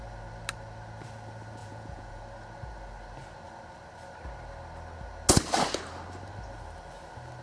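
A single shot from a Benelli Nova 12-gauge pump shotgun firing a solid brass slug, about five seconds in, with a short echo trailing after it.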